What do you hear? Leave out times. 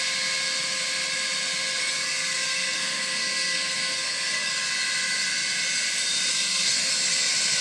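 Bobcat SG60 stump grinder's cutting wheel spinning freely on its hydraulic drive, a steady mechanical whine over the track loader's running engine.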